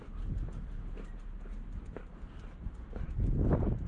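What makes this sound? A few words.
footsteps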